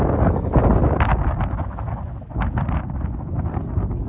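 Wind buffeting the microphone: a loud, uneven rumble with scattered short sharp crackles through it.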